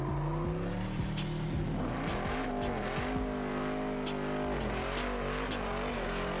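Car engine held at high revs with tyre squeal, its pitch dipping briefly a couple of times.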